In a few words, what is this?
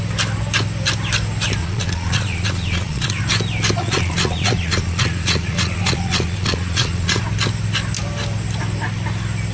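knife scraping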